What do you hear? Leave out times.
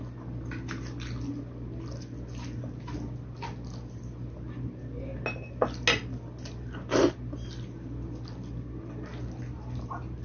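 A person eating close to the microphone: scattered wet mouth clicks and chewing sounds.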